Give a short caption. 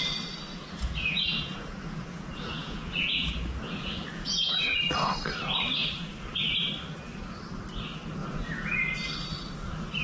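Songbirds singing, many short chirping phrases overlapping one another, over a faint steady low hum.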